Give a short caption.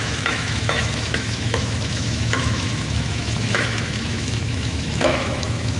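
Shallots, dried red chillies, curry leaves and mustard seeds sizzling in hot oil in a small pan, stirred with a metal spoon that scrapes and clicks against the pan.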